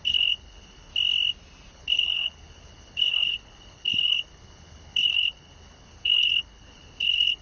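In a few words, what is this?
cricket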